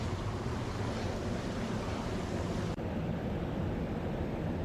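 Loud, steady rush of a fast mountain stream's white water tumbling over rocks close by.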